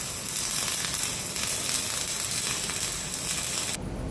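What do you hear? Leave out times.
TIG welding arc on 1/8-inch stainless steel plate, fusing the joint without filler rod: a steady crackling hiss.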